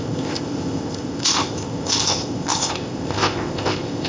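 A person biting and chewing crisp fried tortilla close to the microphone, with loud crunches about one and a half seconds in, again just after two seconds, and a few more near three seconds.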